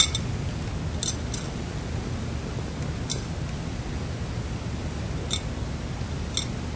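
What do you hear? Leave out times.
Mexican jumping beans hopping and rocking on a ceramic plate, giving scattered sharp little clicks.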